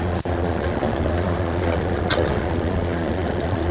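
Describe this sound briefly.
Steady wash of sea and wind at a shoreline, with a few short, light clicks of fishing tackle being handled: a spinning rod and reel being rigged with a lure.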